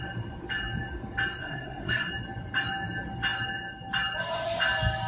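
New Jersey Transit train passing on the near track, its rumble under a bell ringing steadily, about three strokes every two seconds. About four seconds in, a loud burst of air hiss joins for over a second.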